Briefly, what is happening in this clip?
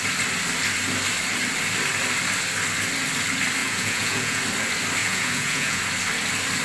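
Water pouring in a steady stream from a tap into a pool of water, splashing and bubbling without a break.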